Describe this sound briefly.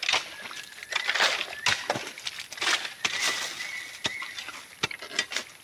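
Hands digging and scooping in wet mud and sand: irregular squelches, slaps and small splashes.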